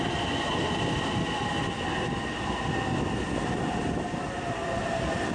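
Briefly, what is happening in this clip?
Electric commuter train rolling into a station platform and slowing.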